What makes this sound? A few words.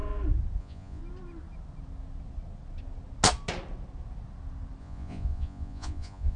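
air rifle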